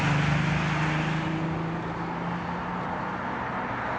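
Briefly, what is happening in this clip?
Road traffic.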